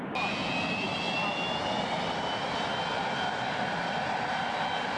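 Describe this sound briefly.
Antonov An-225 Mriya's six D-18T turbofan engines whining faintly at taxi power over a steady hiss.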